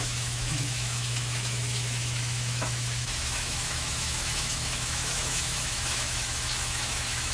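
Pork belly, marinated meat and squid sizzling on a round tabletop grill pan, a steady frying hiss. A steady low hum runs underneath and softens about three seconds in.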